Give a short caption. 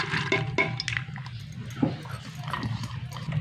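Soaked chana dal tipped from a bowl into a steel pressure cooker pot of water: a short wet slide and splash.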